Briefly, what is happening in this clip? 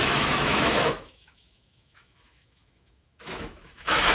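Quarter-inch square-notch metal trowel scraping through a wall coat of white glass-tile thinset, combing it into ridges. Four scraping strokes.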